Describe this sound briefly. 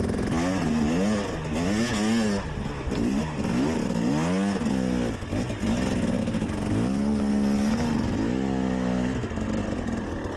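KTM two-stroke enduro motorcycle engine running under the rider, revved up and down over and over in short bursts of throttle, its pitch rising and falling several times.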